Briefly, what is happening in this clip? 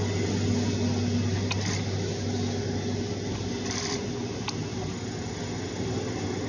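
Steady low engine rumble.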